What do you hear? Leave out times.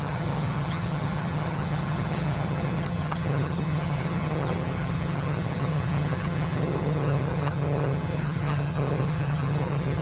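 Diesel locomotives of an approaching freight train.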